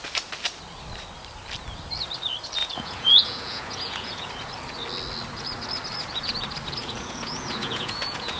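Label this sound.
footsteps, birds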